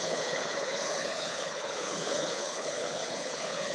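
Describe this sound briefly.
Kranzle 1122TST electric pressure washer spraying steadily through a foam cannon, a loud, even hiss of the water jet.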